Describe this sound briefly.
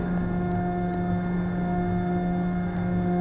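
Stepper motors of a Stratasys Dimension BST 3D printer, driven by a Gecko G540, humming steadily with several pitched tones during a homing sequence.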